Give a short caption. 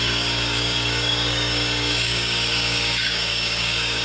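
Bench grinder running steadily with a motor hum while a stump grinder's 1100-series Green Tooth is held against the spinning wheel, giving a continuous grinding sound as the tooth is sharpened.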